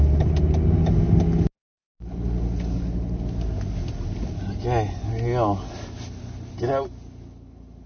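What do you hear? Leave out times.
Inside a moving car: a steady drone of engine and tyres.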